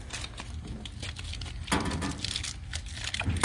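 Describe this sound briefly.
Plastic hot dog package crinkling as it is opened and handled.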